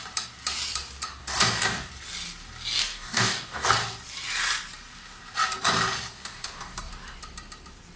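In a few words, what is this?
vermicelli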